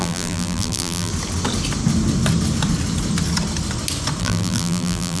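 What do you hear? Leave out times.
Wiring harness being handled over an engine, with faint plastic clicks and rustling as fuel injector connectors are pushed onto the injectors.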